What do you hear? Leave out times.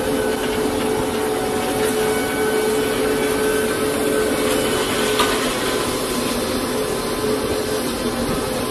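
Steady drone of heavy machinery running, with a constant hum, from the ship's deck crane and engines working a clamshell grab.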